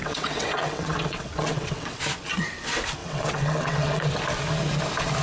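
Stampin' Up manual die-cutting and embossing machine being hand-cranked, its rollers drawing a stack of cutting plates and an embossing folder through. A low drone that comes and goes, with scattered clicks and knocks.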